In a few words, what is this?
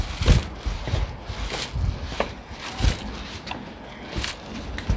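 footsteps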